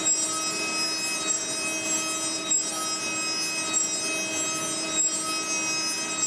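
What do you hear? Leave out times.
Four-flute ceramic end mill at high spindle speed milling Inconel 718.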